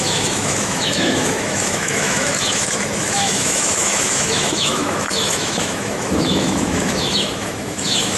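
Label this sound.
kitten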